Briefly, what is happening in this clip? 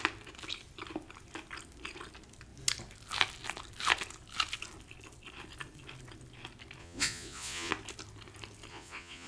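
Someone bites into corn on the cob and chews, the kernels crunching off the cob in short, irregular snaps.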